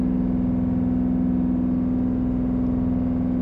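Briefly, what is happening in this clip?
Fishing boat's engine running with a steady drone.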